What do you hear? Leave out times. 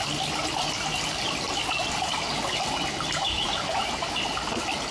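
Shallow spring-fed brook babbling steadily over stones.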